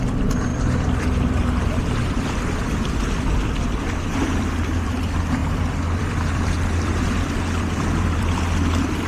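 Small waves washing and splashing over shoreline rocks, over a steady low engine hum from boat traffic on the water.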